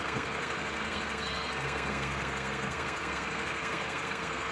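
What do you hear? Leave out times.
A compact wheel loader's diesel engine running steadily.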